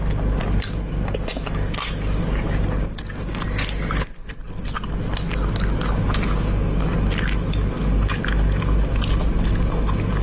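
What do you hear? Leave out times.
Close-miked eating of braised snails: chewing and biting, with many sharp clicks and cracks as the shells are worked apart by hand.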